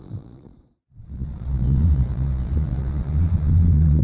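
Wind buffeting the microphone outdoors: an irregular low rumble that starts abruptly after a moment of silence about a second in and grows louder.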